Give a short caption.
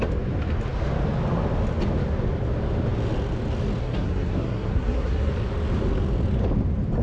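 Steady road traffic noise.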